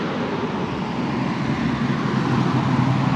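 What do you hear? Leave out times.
Narrow-gauge cane-tramway diesel locomotive hauling a rake of empty raw-sugar bins.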